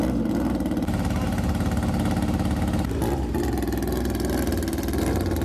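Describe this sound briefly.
All-motor Honda drag car's four-cylinder engine running steadily, its pitch stepping up and down now and then. After a sudden cut it revs up and back down, with a loud hiss of spinning tyres during a burnout.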